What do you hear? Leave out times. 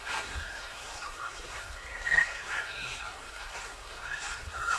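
Wild birds singing.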